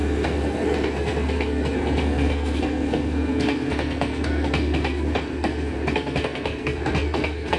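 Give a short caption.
Sri Lanka Railways S10 diesel multiple unit pulling away, its diesel engine running with a steady low drone.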